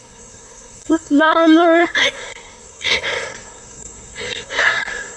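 A person sobbing: a wavering, wailing cry about a second in, lasting about a second, then short breathy gasping sobs.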